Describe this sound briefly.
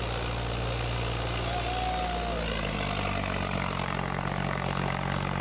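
Sonalika MM-35 tractor's diesel engine running steadily under load while pulling a disc harrow through ploughed soil.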